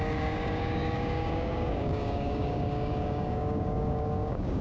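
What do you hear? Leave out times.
BMW M3's twin-turbo straight-six at full throttle through the gears, heard from inside the cabin: its pitch climbs steadily in each gear and drops at each upshift, over two separate pulls with several shifts each.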